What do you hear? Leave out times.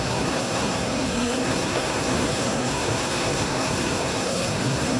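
Steady, loud running noise of industrial plant machinery in a steam reforming waste-to-power facility, with a few faint steady hum tones in it.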